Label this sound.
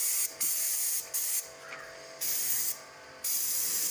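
spray gun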